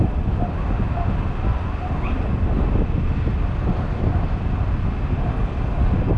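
Wind buffeting the microphone with a steady low rumble, and faint voices in the background.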